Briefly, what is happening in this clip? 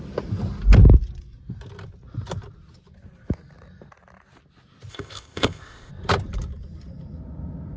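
Car keys jangling and clicking in the cabin of a Kia car.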